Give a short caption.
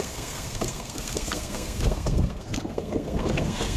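Small waves slapping against a boat's hull in irregular knocks, with gusts of wind buffeting the microphone.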